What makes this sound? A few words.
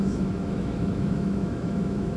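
machine hum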